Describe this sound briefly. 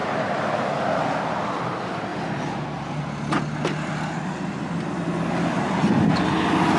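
Road traffic going by: several cars and trucks swell and fade in turn.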